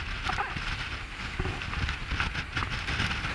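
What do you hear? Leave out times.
Wind buffeting the microphone and water rushing and spraying along the hull of a trimaran sailing fast: a continuous rushing hiss over a heavy low rumble, with a few sharp ticks of spray hitting.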